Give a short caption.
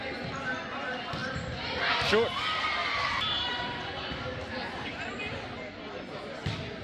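A volleyball being served, hit and bumped in a gym, each contact a sharp smack echoing off the hall. Sneakers squeak on the hardwood floor now and then, over a steady murmur of spectators and players talking.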